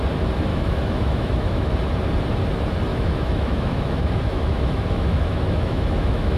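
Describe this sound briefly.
Steady flight-deck noise of a Boeing 737-800 in flight: a constant rumble of airflow and engines, heaviest in the low bass, with no changes.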